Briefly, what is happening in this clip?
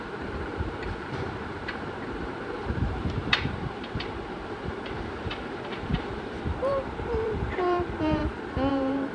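Steady room hum with a few light clicks and taps as small glass nail polish bottles and their brushes are handled on a glass tabletop.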